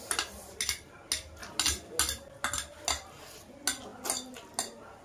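Forks clinking and scraping against ceramic plates as noodles are twirled and eaten: about a dozen short, sharp clicks at an uneven pace, the loudest a little past two seconds in.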